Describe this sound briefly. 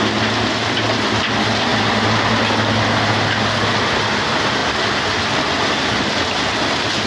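Heavy hail and rain falling steadily in a loud, dense hiss, heard from under a garage roof.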